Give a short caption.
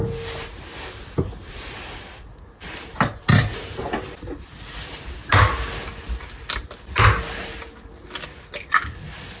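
Scattered knocks and clinks of kitchen utensils and dishes being handled: a dozen or so separate strikes, a few of them ringing briefly.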